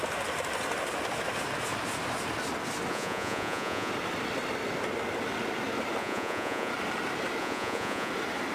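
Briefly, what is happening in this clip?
Level crossing bell ringing steadily while a train approaches.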